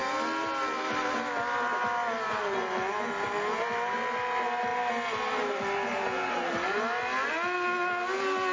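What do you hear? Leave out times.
Motorcycle engines revving up and down again and again during stunt riding, with tyre squeal from burnouts.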